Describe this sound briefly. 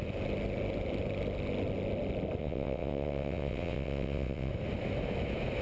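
Radio-controlled model plane's motor and propeller running steadily in flight with wind rush, heard from a camera mounted on the plane itself; the level and pitch hold even throughout.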